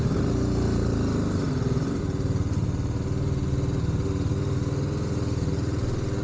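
Motorcycle engine running at a steady, unchanging pitch while riding, over an even rush of wind and road noise.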